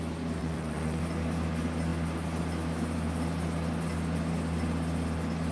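Steady low mechanical hum with an even hiss over it, like a running household appliance such as an air conditioner or fan.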